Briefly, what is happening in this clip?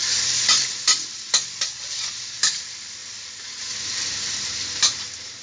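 Bacon, crab sticks and sausage sizzling in a hot stainless steel wok.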